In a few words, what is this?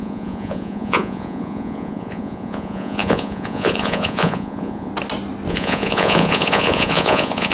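sewing machine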